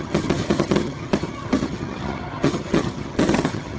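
Aerial firework shells bursting in a display finale: a string of sharp bangs, several in quick clusters, ending in a rapid volley of bangs near the end.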